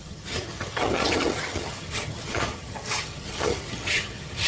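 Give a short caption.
Freshly bathed, wet dog rolling and rubbing itself on carpet.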